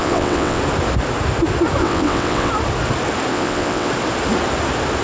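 Steady wash of ocean surf with wind on the microphone. A soft low thump comes about a second in, followed by a few short faint chirps.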